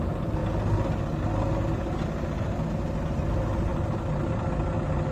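Swaraj 744 FE tractor's three-cylinder diesel engine running steadily with no change in revs.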